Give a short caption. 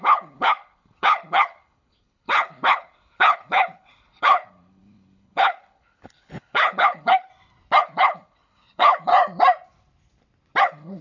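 A small curly-coated white dog barking repeatedly, in quick runs of two or three sharp barks with short pauses between.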